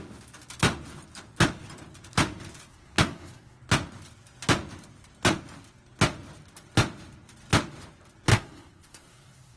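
Stainless-steel hammer head of a tactical axe/hammer multitool striking a metal filing cabinet over and over: about eleven hard metal-on-metal bangs, evenly spaced at roughly one every three-quarters of a second, each ringing briefly, stopping about a second before the end.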